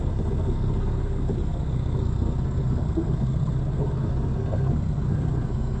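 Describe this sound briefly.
Small Mariner 10 hp outboard motor idling steadily, an even low running sound.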